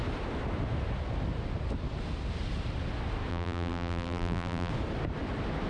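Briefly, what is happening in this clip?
Whitewater rapids rushing loudly and steadily, with wind and water noise buffeting the action camera's microphone.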